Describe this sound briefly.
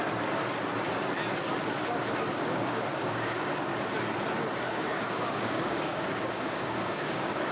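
Olive mill machinery running steadily, a continuous mechanical hiss and rumble, with many people, adults and children, talking over it at once.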